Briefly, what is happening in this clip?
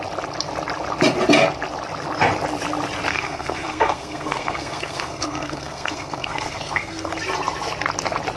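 Thick beef curry simmering in an open aluminium pot, bubbles popping steadily as the liquid boils off and the curry thickens.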